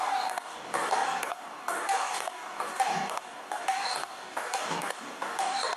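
Table tennis rally at a brisk pace: the ball clicking off the bats and bouncing on the table in a quick, steady rhythm of about three clicks a second.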